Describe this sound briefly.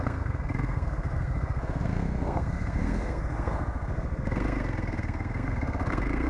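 Single-cylinder dual-sport motorcycle engine running steadily as the bike is ridden.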